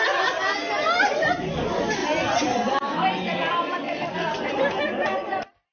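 Chatter of several people talking over one another around a dinner table, cutting off suddenly near the end.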